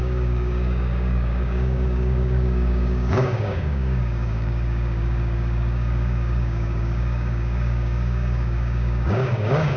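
Honda CBR650R's inline-four running at idle through an Akrapovič full-system exhaust while it warms up, with a quick throttle blip about three and a half seconds in and two more near the end.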